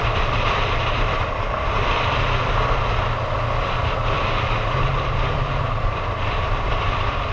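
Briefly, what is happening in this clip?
Motorcycle engine, likely a Honda Hornet 750, running at a steady cruising speed with no big changes in revs, mixed with wind noise over the bike-mounted action camera.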